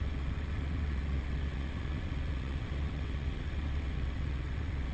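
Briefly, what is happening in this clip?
Helicopter turbine engine and rotor running steadily in flight, heard from inside the cockpit, with a thin high turbine whine over the deep rotor drone.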